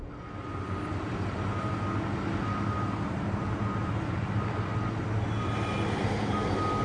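A vehicle's reversing alarm beeping a single high tone about once a second, over a running truck engine and street noise.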